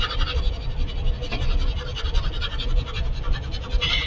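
HB graphite pencil shading on paper: rapid, even back-and-forth scratching strokes, with a brief sharper scratch near the end.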